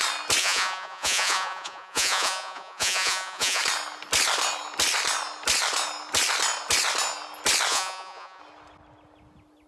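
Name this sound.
carbine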